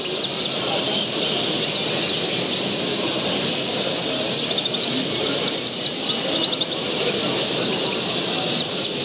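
Many caged canaries singing and chirping at once: a dense, continuous stream of short high notes, over a low murmur of crowd voices in the hall.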